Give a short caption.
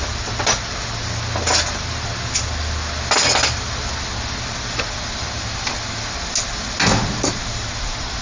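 Irregular sharp metal clinks and knocks, a dozen or so, a few of them loud, from garage door spring hardware (the spring hook and track bracket) being handled and fitted by hand.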